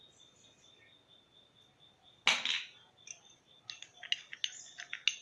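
A spoon stirring and scraping a thick paste in a small glass bowl, giving quick clinks and scrapes through the second half. One louder knock comes about two and a half seconds in.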